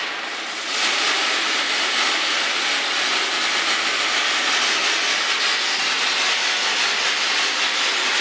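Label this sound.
spirit box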